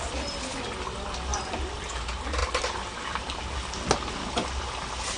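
Tortita de chaya (chaya and masa fritter) frying in hot oil in a skillet: a faint steady sizzle scattered with small pops, one sharper pop about four seconds in.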